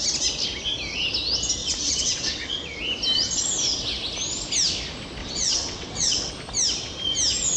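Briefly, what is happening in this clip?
Many songbirds singing and chirping over one another in a busy chorus of high whistles and trills.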